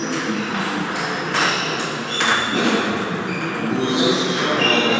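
Table tennis ball bouncing, two sharp clicks about a second and a half and two and a half seconds in.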